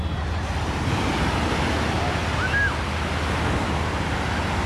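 Small waves breaking and washing up onto a sandy beach, a steady rush of surf with low wind rumble on the microphone. A brief high call rises and falls about two and a half seconds in.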